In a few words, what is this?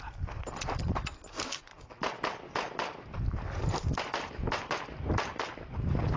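pistol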